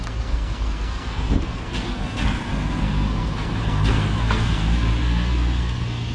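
A small van driving along a wet street: low engine rumble with the hiss of tyres on the wet road, growing louder in the second half as it comes close.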